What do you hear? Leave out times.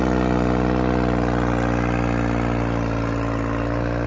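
New Holland 5500 tractor's diesel engine working hard while pulling a heavy loaded trolley.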